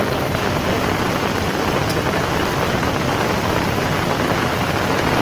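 Heavy rain falling steadily on floodwater: an even, unbroken hiss.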